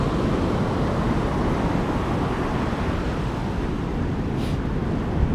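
Steady rush of ocean surf breaking on the beach, with wind buffeting the microphone.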